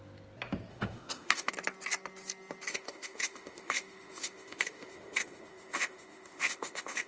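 A hand mixing and squeezing flour into wet bread dough in a bowl: irregular soft squelches and sticky clicks, a few a second, starting about a second in.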